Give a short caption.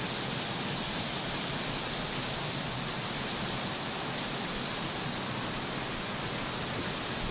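Waterfall pouring down steep rock close by: a loud, steady rush of water.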